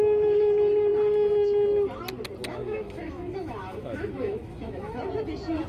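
A loud, steady horn-like tone at one unchanging pitch, cutting off abruptly about one and a half seconds in, followed by people chattering.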